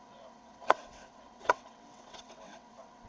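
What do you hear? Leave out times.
Kitchen knife chopping green chili peppers on a wooden cutting board.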